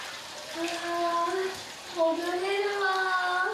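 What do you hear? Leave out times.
Hot-spring bath water running and splashing steadily as a bather scoops it over her shoulder.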